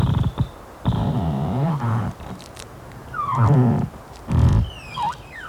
Lithuania, Utena, pine-tree speaks
pine-tree speaks and moans in a small wind
7 February, 13:30